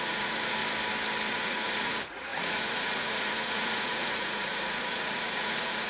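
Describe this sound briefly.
Industrial sewing machine running steadily as it stitches embroidery.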